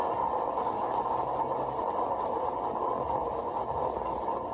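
Paint-pouring spinner turning an acrylic-coated canvas fast inside a hard plastic box, a steady whir that eases off near the end as excess paint is spun off the canvas.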